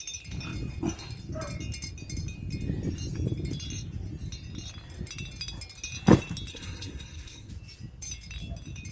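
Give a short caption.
Bunches of bananas being handled and set down on a woven bamboo tray: soft rustling and handling with several sharper knocks, over a low rumble. Faint high-pitched chirps run in the background.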